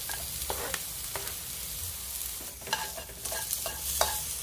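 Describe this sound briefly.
Food sizzling in a non-stick pan with no oil, while a utensil stirs it, making frequent irregular clicks and knocks against the pan.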